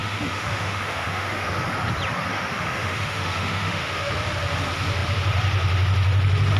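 Street traffic, with a heavy vehicle's low rumble swelling about four and a half seconds in and dropping away near the end.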